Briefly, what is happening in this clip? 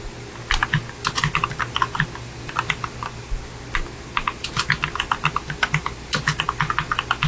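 Continuous typing on a Redragon K589 low-profile mechanical keyboard with linear Outemu Red switches, tape-modded and fitted with low-profile PBT doubleshot keycaps: rapid key strokes in quick runs with short pauses between them.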